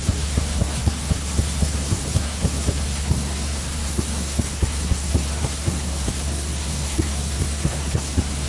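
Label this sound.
electrical hum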